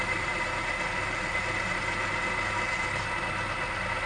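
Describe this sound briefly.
Metal lathe running, its motor and gears whining steadily while the cutting tool turns a small part.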